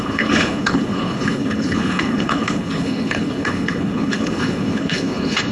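Irregular light clicks and taps of hard plastic as an LED license plate bulb and its socket are worked into a plastic light housing by hand, over a steady low hum.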